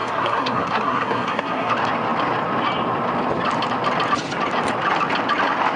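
Steady engine and road noise of a moving vehicle heard from on board, with a constant clatter of small rattles and knocks from the vehicle on a rough road.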